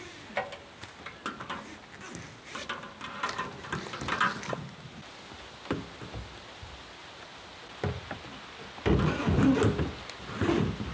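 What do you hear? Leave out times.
Handling noises of a flexible sump pump hose and a plastic water tote.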